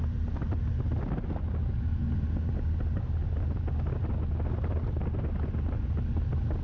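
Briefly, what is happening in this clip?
Steady drone of a single-engine light aircraft's engine and propeller heard inside the cabin in flight, mixed with heavy wind buffeting the microphone.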